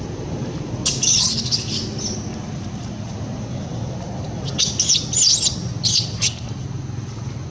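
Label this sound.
monkey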